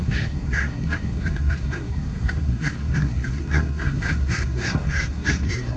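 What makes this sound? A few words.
razor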